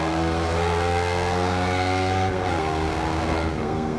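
Suzuki GSX motorcycle with a short Pro Liner aftermarket exhaust accelerating hard, its engine pitch climbing, then dropping at an upshift about two and a half seconds in and climbing again, with a further drop near the end. The exhaust note is loud and not very muffled.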